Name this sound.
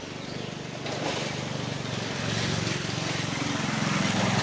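engine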